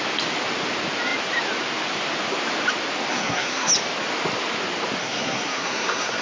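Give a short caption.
Steady outdoor hiss of tree-canopy ambience. A few faint short bird chirps and small clicks are scattered through it.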